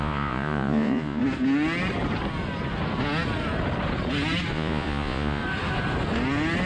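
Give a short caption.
Yamaha dirt bike engine revving hard, its pitch climbing and dropping over and over as the rider works the throttle through a wheelie.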